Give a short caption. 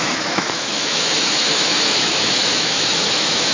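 Waterfall pouring into its plunge pool.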